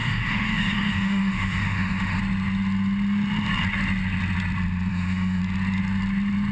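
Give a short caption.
Yamaha FZ1's inline-four engine running under way on the motorcycle, its pitch stepping up and down several times as the speed changes, over a steady rush of wind and tyre noise on the wet road.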